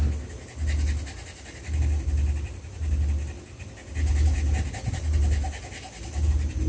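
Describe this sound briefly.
Paintbrush strokes of acrylic paint on a cotton dish towel laid on a table.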